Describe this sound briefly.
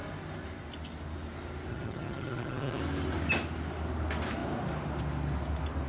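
Metal clutch plates and linings clicking and clunking as they are fitted into the clutch by hand.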